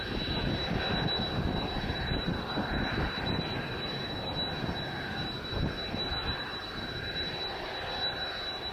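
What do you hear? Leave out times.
Kawasaki T-4's twin F3 turbofan engines idling as the jet trainer taxis, with a thin steady high whine over a low rumble.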